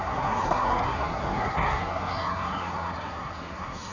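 Tall open flame of wax-dipped tinder burning with a steady rushing noise that swells in the first couple of seconds and then slowly fades.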